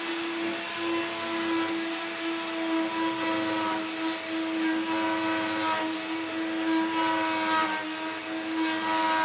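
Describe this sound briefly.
Electric plunge router starting up and running at full speed while its bit cuts into a wooden board.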